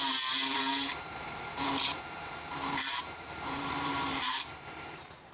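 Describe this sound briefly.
A homemade mini drill built on a 775 DC motor, running and drilling small holes in a plastic jar.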